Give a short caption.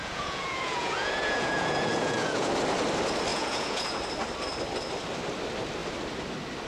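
The Phoenix, a wooden roller coaster, with its train rumbling past on the wooden track, with high squeals over the rumble.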